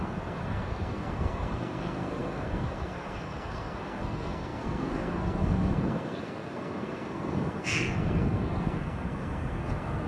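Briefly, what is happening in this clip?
Wind buffeting the microphone over a steady low outdoor rumble, heard from a high exposed vantage point.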